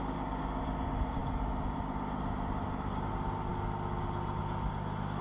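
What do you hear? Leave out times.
Diesel engine of a large Volvo wheel loader running steadily under load as the machine creeps up a loading ramp, with a steady whine over the engine note.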